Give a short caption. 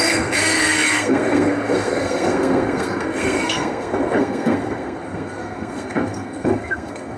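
Keikyu 2000 series electric train slowing into a station and stopping: the motor whine falls in pitch, wheels click over the rails, and there are brief squeals from the wheels and brakes.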